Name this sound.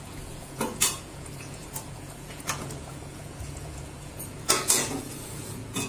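spoon and pot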